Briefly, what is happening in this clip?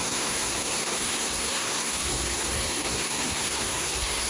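Small waterfall: thin streams of water spilling over a mossy rock ledge and splashing onto the rocks below, a steady, even rush of water.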